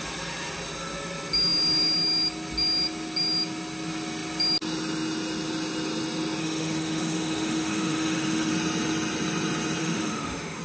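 Hutt DDC55 window-cleaning robot's suction fan running with a steady whir and hum. About one and a half seconds in it gives one long high beep followed by three short ones. Near the end the hum falls in pitch and fades as the fan winds down.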